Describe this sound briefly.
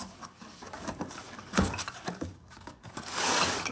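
Cardboard box being grabbed and shifted on a concrete floor.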